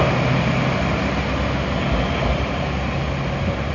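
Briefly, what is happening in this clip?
Hitachinaka Seaside Railway MiKi 300 diesel railcar pulling away from the platform, its engine hum and wheel noise fading steadily as it draws off.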